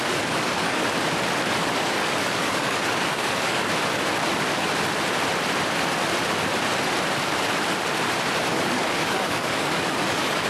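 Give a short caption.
Steady, even rushing noise with no separate sounds in it.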